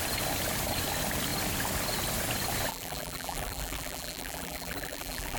Cascades, Belgrade, Missouri, USA - Cascades
Recording between two cascades in a shut-in tributary of the Black River